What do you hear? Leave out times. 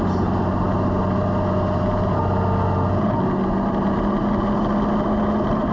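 Honda Gold Wing DCT's flat-six engine running at road speed, under steady wind and road noise. The engine note jumps to a new pitch several times.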